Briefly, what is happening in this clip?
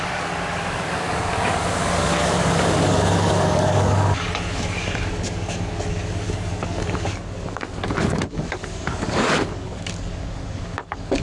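A Chevrolet SUV towing a boat trailer drives up past.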